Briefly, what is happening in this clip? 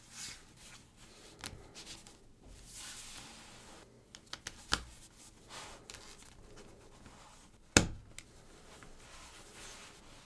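LEGO 1x4 and 1x6 plastic plates being handled and fitted together by hand: soft rustling and sliding of the pieces, broken by a few sharp plastic clicks as plates snap on.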